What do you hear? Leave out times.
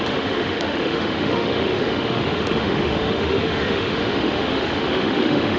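Steady wind noise on the microphone: an even, rumbling hiss that stays level throughout, with no distinct events standing out.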